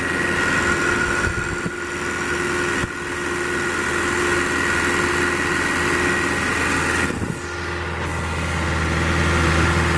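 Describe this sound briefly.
Kubota V1505 four-cylinder diesel engine idling steadily, heard close up.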